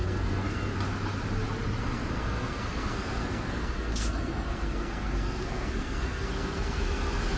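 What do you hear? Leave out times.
City street traffic.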